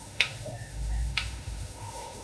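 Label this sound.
spoon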